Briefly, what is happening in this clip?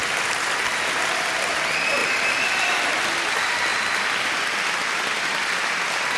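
Large audience applauding steadily, a dense continuous clapping.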